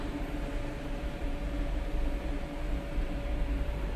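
Steady machinery and ventilation hum in a ship's galley: a constant low rumble and rush of air under a drone of two steady tones.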